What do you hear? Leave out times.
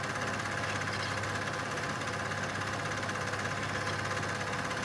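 Cine film projector running.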